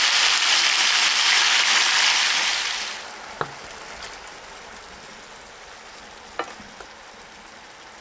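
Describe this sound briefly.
Pieces of raw chicken thigh sizzling loudly in a pan of smoking-hot oil.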